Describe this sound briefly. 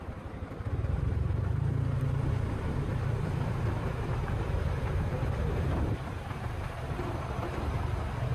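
Concrete mixer truck's diesel engine running close by.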